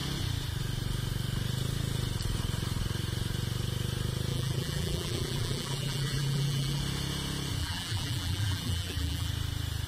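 Mahindra Mojo motorcycle's single-cylinder engine running as the bike rides along a dirt track. The engine note steps down lower about eight seconds in.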